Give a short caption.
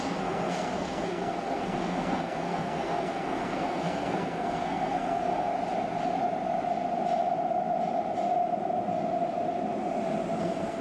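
Osaka Metro 400 series electric train (Hitachi hybrid SiC-VVVF drive) running at speed, heard inside the passenger car.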